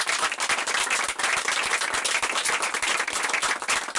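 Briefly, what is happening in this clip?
Audience applauding: a dense, loud, steady patter of many hands clapping close by.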